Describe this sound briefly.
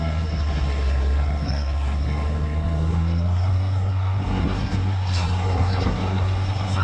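Komatsu D51PX bulldozer's diesel engine running steadily and hard.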